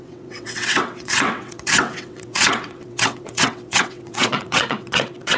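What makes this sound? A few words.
knife chopping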